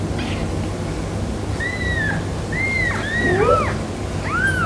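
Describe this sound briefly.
Newborn kittens mewing: a dozen or more short, high, thin cries, each rising and falling in pitch, scattered through and sometimes overlapping.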